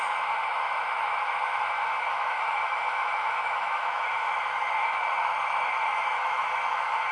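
Sound decoder in an H0 model of an FS E402 electric locomotive playing a steady recorded running hum of the real locomotive through the model's small loudspeaker, with a steady high tone in it. A brief high hiss comes at the start and again near the end.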